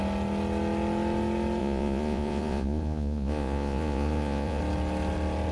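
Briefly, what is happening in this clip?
1969 Chevrolet Corvette C3's V8, fitted with side-mount exhaust pipes, heard from inside the cabin as the car accelerates hard. The engine note rises steadily in each gear.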